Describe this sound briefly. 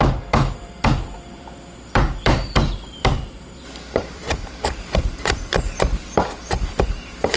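Cleaver striking a wooden cutting board as whole garlic cloves are roughly crushed and chopped. About eight heavier, spaced blows come first.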